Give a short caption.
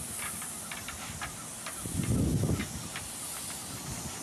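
Graco airless paint sprayer: a steady hiss of paint atomising from the spray gun's tip.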